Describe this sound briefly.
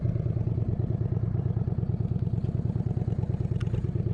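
A motor vehicle engine running steadily.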